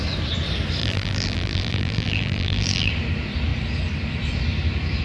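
Songbirds chirping: a run of short falling chirps, a few a second, over a steady low background rumble.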